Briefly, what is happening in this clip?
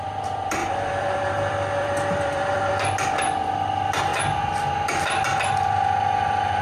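Sharp metal knocks and clanks as a steel hook bar and hand tool work a log into place between the spindles of a veneer peeling machine.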